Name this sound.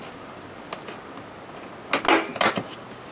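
staple gun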